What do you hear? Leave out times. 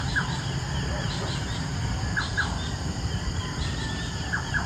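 Outdoor night ambience.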